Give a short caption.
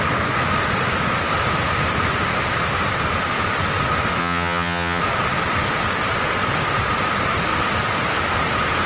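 Floodwater pouring over the broken edge of a road in a wide cascade, a steady rushing noise throughout.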